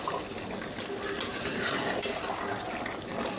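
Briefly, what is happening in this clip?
Three sharp clinks of a utensil against cookware.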